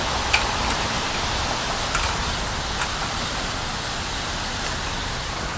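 Steady rushing and splashing of a waterfall, an even hiss with a few faint ticks of spray.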